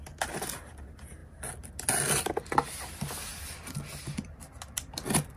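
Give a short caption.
A cardboard shipping box being cut open and handled: a box cutter scraping along the packing tape, and the cardboard flaps rustling and tapping, in short, irregular scrapes and clicks.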